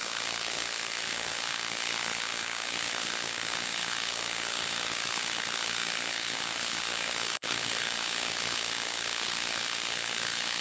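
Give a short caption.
Milwaukee M18 stubby 1/2-inch cordless impact wrench hammering steadily as it drives a 6-inch lag screw down into a log round.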